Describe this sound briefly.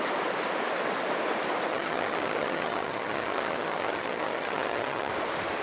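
Fast, shallow river water rushing and splashing over boulders in a riffle: a steady, even rush of white water.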